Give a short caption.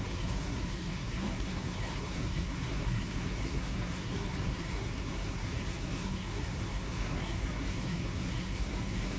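Steady low drone of a ferry's engines and machinery heard on board while under way: a constant hum with rumble beneath and a faint even hiss above, unchanging throughout.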